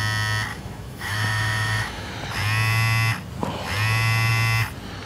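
Mobile phone buzzing with an incoming call: four buzzes of under a second each, evenly spaced.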